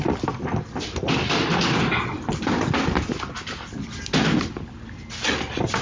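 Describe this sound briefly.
Scattered sharp knocks and clatter of objects being handled, with snatches of voices, mixed together from several participants' microphones on a video call.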